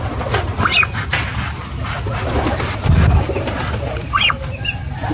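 Brooding Muscovy duck hen giving a low, soft call from her nest about two and a half seconds in, with a couple of short rising peeps and straw rustling as a hand tucks an egg back under her.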